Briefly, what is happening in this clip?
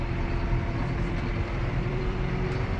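Tractor diesel engine running steadily while driving, heard from inside the cab, with a faint steady whine over the low engine hum.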